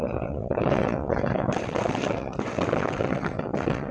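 New Year's fireworks and firecrackers going off all around. A dense, irregular barrage of bangs and pops, several a second, over a steady crackle.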